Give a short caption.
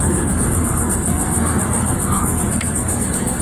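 Insects trilling steadily outdoors in a high, fast-pulsing chorus over a low background rumble.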